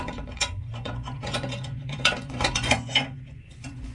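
Light metallic clicks and clinks of small metal pieces being handled on a drill-press bench, irregular and close together, with a faint low hum from about a second in until near the end.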